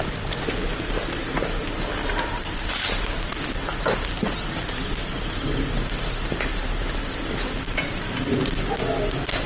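Scattered light clicks and knocks of handling at a table, then footsteps on paving, over a steady outdoor background with a low hum; a short rustle about two and a half seconds in is the loudest moment.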